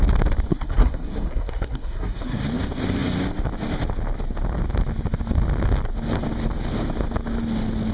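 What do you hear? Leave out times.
Jet ski engine running at speed, with wind buffeting the microphone and water spray off the hull.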